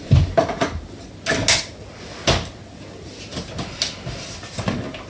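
Front wheels being pushed onto an Uppababy Cruz V2 stroller's chassis: a handful of plastic clicks and knocks as they snap into place, the sharpest a little under one and a half seconds in.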